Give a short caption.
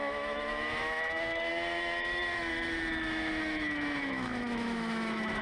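Motorcycle engine heard from a camera mounted on the bike, its revs rising and falling as the rider accelerates out of and rolls off into a string of corners, with a steady high whine above the engine note.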